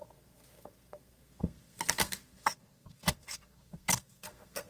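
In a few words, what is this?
knife chopping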